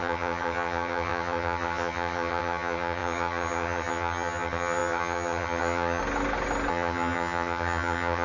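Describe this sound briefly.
Mitsubishi Fuso Canter dump truck's diesel engine idling.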